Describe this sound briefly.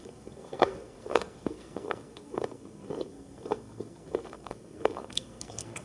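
Close-up chewing of raw abalone.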